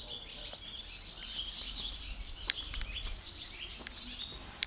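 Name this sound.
birds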